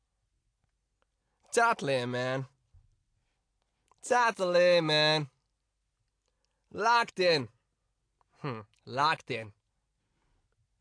Speech > Solo speech
Surfer dude - kit - Aggrements (Kit)
Subject : Recording my friend going by OMAT in his van, for a Surfer like voice pack. Date YMD : 2025 August 06 Location : At “Vue de tout Albi” in a van, Albi 81000 Tarn Occitanie France. Shure SM57 with a A2WS windshield. Weather : Sunny and hot, a little windy. Processing : Trimmed, some gain adjustment, tried not to mess too much with it recording to recording. Done in Audacity. Some fade in/out if a one-shot. Notes : Tips : Script : Oh yeah. Yes Yea For sure, bro. You know it. Totally, man. Locked in. Heck yeah, let’s ride.
2025, 20s, A2WS, Adult, aggreement, August, Cardioid, Dude, English-language, France, FR-AV2, In-vehicle, kit, Male, mid-20s, Mono, ok, pack, RAW, Single-mic-mono, SM57, Surfer, Tascam, VA, Voice-acting, yes